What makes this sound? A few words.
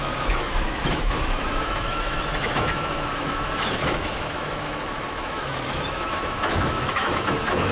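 garbage truck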